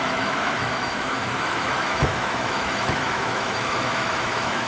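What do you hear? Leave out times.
Upright vacuum cleaner running steadily on carpet: a constant rush of air with a thin motor whine, with a few dull knocks as it is moved.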